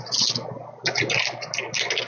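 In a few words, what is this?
swatch sticks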